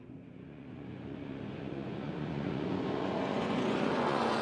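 Race car engines at high revs, growing steadily louder as they approach.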